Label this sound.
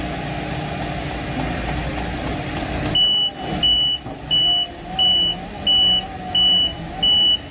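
telehandler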